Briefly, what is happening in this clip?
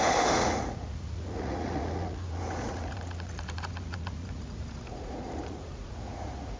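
A person breathing audibly close to the microphone.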